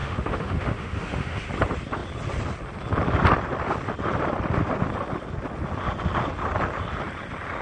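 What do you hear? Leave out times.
Steady rushing noise of a fire hose putting water on a burning van, with irregular surges and wind buffeting the microphone.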